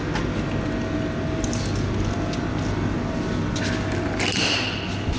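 A red power plug is pulled from the ice cream van's socket, unplugging the cord that keeps its freezers cold: a few faint clicks of handling, then one sharp clack with a short ring near the end, over a steady low hum.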